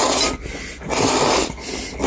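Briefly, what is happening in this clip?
Close-miked slurping of ramen noodles.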